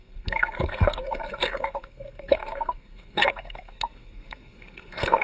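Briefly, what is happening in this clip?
Small waves sloshing and gurgling around a camera sitting at the water's surface, in uneven splashes with short quieter gaps.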